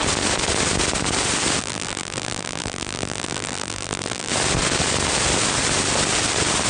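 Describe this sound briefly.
Steady hiss of an old film soundtrack, with scattered faint clicks and crackles.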